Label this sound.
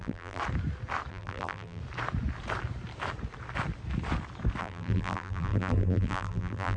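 footsteps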